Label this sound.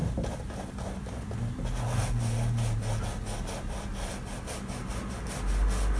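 paintbrush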